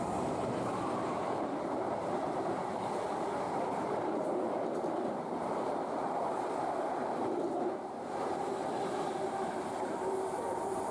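Class 90-hauled Greater Anglia Mark 3 passenger train passing close by, a steady loud rush and rumble of wheels on the rails with a clickety-clack, easing briefly about seven and a half seconds in.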